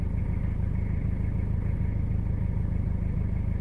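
Toyota Hilux diesel engine idling steadily at about 900 rpm, heard from inside the cab.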